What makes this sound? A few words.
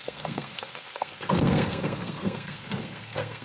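motorcycle engine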